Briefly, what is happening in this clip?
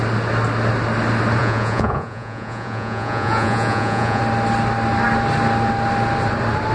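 R160 subway car running through a tunnel, heard from inside the front car.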